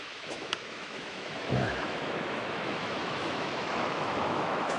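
Waves breaking and washing over a shingle beach, with wind buffeting the microphone. There is a single sharp click about half a second in, and the surf swells louder about one and a half seconds in.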